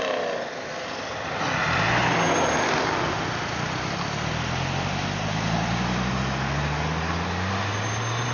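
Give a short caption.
Dodge Viper V10 engines accelerating away, revving up through the gears in a series of rising sweeps.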